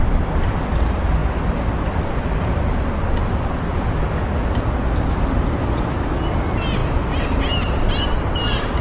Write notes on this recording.
The Binckhorst Mapping Project